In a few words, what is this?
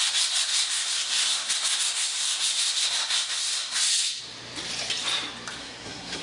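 sandpaper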